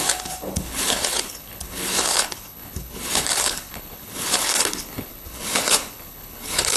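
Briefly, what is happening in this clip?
Knife blade slicing through packed kinetic sand, a crunchy scrape with each cut.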